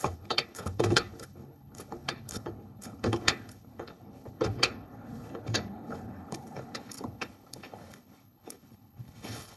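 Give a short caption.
Ratchet wrench clicking in irregular runs of short strokes, working a bolt during starter motor removal.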